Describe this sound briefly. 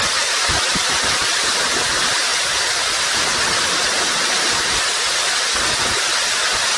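Steady rush of a waterfall pouring into a rock pool: an even roar of water at constant loudness.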